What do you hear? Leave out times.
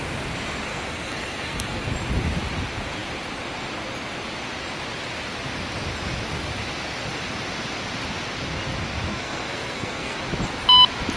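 Gondola cars of a freight rail train rolling past on jointed track: a steady rumble and rattle of steel wheels on rail.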